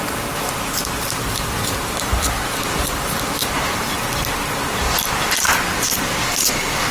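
Small sharp clicks and taps of dough being worked in a hard yakgwa mold: a fork pricking the dough with its tines knocking the mold, a low knock as it is set down about two seconds in, then fingers pressing the dough in, with a few louder clicks near the end.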